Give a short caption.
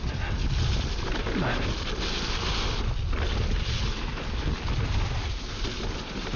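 Mountain bike ride noise: a deep rumble of wind buffeting the microphone, mixed with tyres rolling over a wet dirt trail and the bike rattling over bumps.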